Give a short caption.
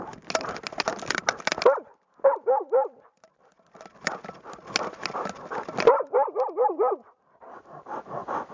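Moose-hunting dog barking at bay in quick runs of short barks, close up from a camera on the barking dog itself. Between the runs come stretches of rustling and scraping as the dog moves through the brush.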